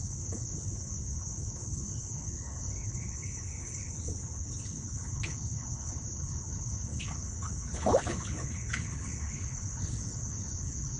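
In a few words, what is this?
mink splashing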